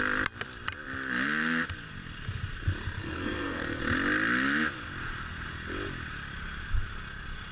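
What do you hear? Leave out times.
KTM 250F dirt bike's four-stroke single-cylinder engine heard from the bike itself, its pitch rising and falling again and again as the rider opens the throttle and shifts through the mud.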